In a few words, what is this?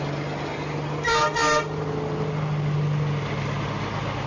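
vehicle horn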